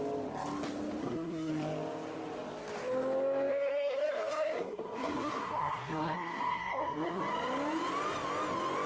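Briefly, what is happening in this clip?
A series of high-performance supercar engines revving and accelerating hard. Their pitch climbs, drops back at each gear change and climbs again, several runs in a row.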